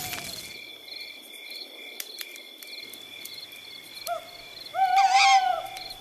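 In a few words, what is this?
campfire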